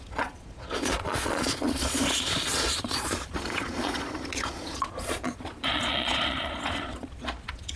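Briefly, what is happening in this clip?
Close-miked chewing and biting of marinated grilled beef short ribs (LA galbi): irregular wet smacks and crunches, with pauses between mouthfuls.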